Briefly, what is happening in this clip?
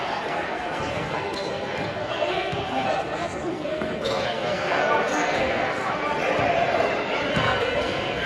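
A basketball being dribbled on a gym's hardwood floor during a game, with indistinct voices and crowd chatter echoing in the large hall.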